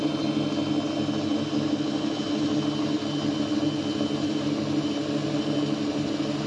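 Power drill running steadily as it bores a pilot hole through a boat hull. Near the end the bit breaks through the hull with a brief sharp peak, and the drill stops at once.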